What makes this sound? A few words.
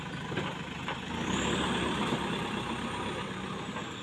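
backhoe loader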